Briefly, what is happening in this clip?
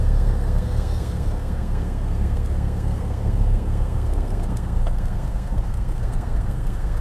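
Safari vehicle's engine running at low revs, a steady low rumble.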